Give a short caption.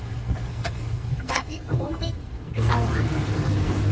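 Small fishing boat's engine running steadily underway, heard loud as a low, continuous rumble from inside the cabin.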